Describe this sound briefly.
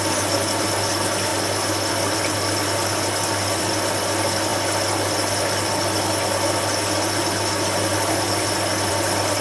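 Hotpoint HF8B593 washing machine running steadily in the cool-down phase of a 90°C cotton wash, with a low machine hum under a steady wash of noise.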